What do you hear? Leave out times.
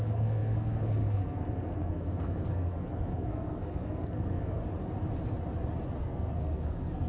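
A Toyota car's engine and road noise heard from inside the cabin while driving.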